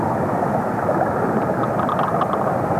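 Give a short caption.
Submarine lava eruption recorded underwater.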